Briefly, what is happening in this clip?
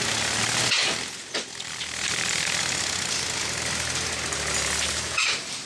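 Diesel tractor engine labouring as it hauls a loaded trailer up a rutted dirt track, its note rising and falling with the throttle.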